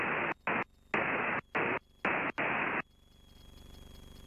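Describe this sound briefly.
Aircraft radio static through the headset.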